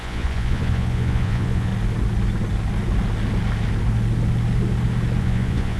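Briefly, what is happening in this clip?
Pickup truck driving on a muddy dirt road, heard from inside the cab: a low rumble throughout.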